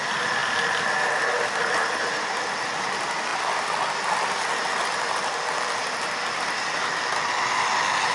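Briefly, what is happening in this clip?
OO-gauge model trains running on the layout: the steady whir of small electric motors and the rattle of metal wheels on the track.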